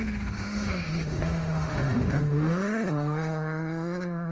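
Rally car engine running hard. Its pitch drops about a second in, wavers, then rises and falls sharply near three seconds in before running on steadily.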